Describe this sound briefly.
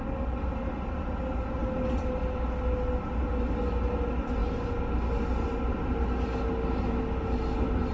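JR West 221 series electric train running along the line, a steady rumble with a whine that slowly drops in pitch.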